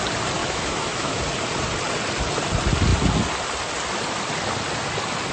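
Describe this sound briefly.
Steady rushing roar of a large waterfall, Awamata Falls on the Yoro River, with a few low thumps.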